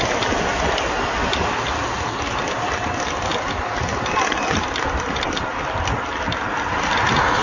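Steady rumble of rolling and wind noise from a camera carried by a moving rider along a paved path, with light mechanical rattling and clicking from the camera's mount.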